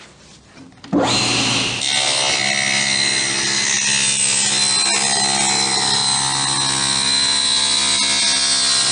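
SawStop table saw starting up about half a second in, then cutting a board of rock maple with a dull, pitch-gummed blade: a steady motor hum under the cutting noise. The cut drops away right at the end as the board clears the blade. The blunt blade is burning the maple.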